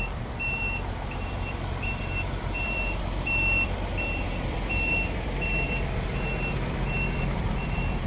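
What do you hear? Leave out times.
Reversing truck: the reverse alarm beeps steadily over the running diesel engine of a Mitsubishi Fuso Super Great tractor unit, as it backs its trailer into place.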